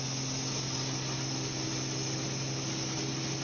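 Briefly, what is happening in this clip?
Hino Ranger SG260Ti truck's six-cylinder turbo-diesel engine running steadily, heard from inside the cab as it pulls a loaded 40 ft container of about 26 tonnes of steel. Its drone shifts slightly in pitch now and then.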